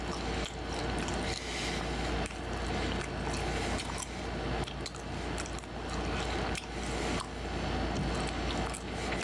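Close-miked chewing of crunchy fried tripas (beef tripe) in a taco: many rapid, irregular crunches, over a steady low hum.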